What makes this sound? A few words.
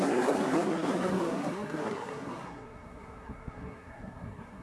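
jet airliner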